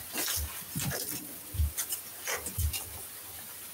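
About half a dozen faint, irregular clicks and soft knocks of small objects being handled at the draw table.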